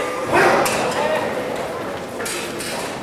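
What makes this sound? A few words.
bell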